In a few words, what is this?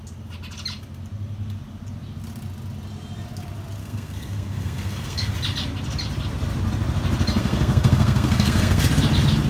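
finch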